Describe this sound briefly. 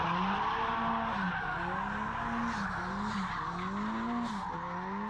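A car driven hard, its engine note rising and falling over and over with tyres squealing.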